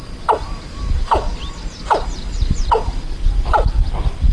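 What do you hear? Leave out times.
Watercock calling.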